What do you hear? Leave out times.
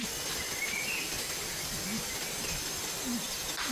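Outdoor ambience.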